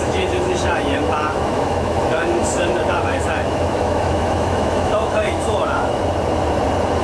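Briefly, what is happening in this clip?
Steady loud roar of a commercial gas range under a large wok of boiling water, with indistinct voices underneath.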